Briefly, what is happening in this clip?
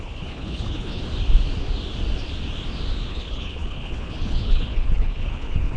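Outdoor nature ambience: a steady high-pitched animal chorus that swells and fades in waves, over a low rumble.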